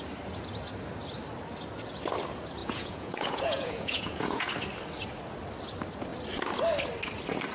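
A tennis rally on a hard court: a ball struck back and forth with racquets, several sharp hits a second or two apart. A short grunt falling in pitch follows two of the shots, and faint bird chirps are heard throughout.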